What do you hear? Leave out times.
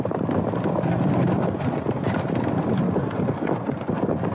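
Golf cart driving over a rough dirt and gravel track: a dense, irregular rattle and crunch from the tyres and the cart's body.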